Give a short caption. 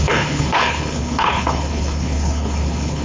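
Light kitchen clatter.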